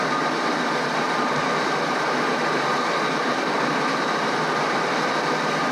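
Metal lathe running steadily while a taper is turned, the compound slide fed by hand and coolant sprayed on the cut: an even, unbroken whir with a faint steady motor hum.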